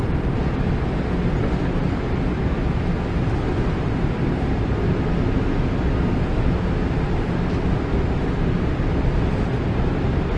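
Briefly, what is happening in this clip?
Steady rushing cabin noise of a Boeing 787-8 on final approach: engine and airflow noise heard from inside the passenger cabin.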